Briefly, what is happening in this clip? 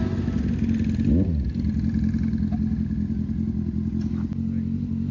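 Kawasaki Z800 inline-four motorcycle idling close by alongside another idling motorcycle.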